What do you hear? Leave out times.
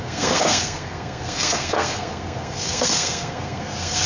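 Cat snoring.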